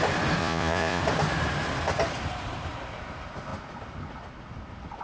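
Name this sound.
diesel train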